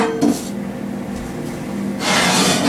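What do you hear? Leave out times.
Dishes and pans clattering as they are taken out of the oven and set down.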